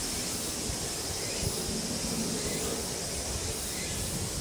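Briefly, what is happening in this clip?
Steady outdoor hiss with insects chirping as a thin, high, continuous tone, and a few faint short bird calls.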